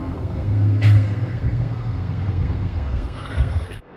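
A low steady mechanical rumble, swelling briefly about a second in, then cutting off suddenly at the end.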